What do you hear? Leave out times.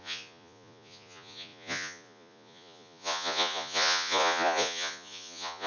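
A deck of tarot cards being shuffled by hand: scattered soft flicks and taps of the cards.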